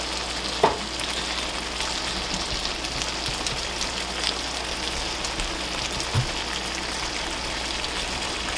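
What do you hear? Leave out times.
Crab curry sizzling steadily in a stainless steel frying pan, the gravy cooked down until the oil floats on top and fries.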